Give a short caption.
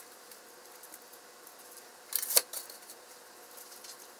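Chopsticks clicking and tapping a few times while pieces of breaded pork cutlet are laid on rice in a bento box.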